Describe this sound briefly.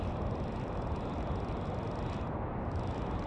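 Steady low rushing noise with no distinct strokes, while a low-profile baitcasting reel is cranked steadily to retrieve a deep-diving crankbait.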